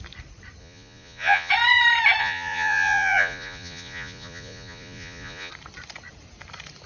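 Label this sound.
rooster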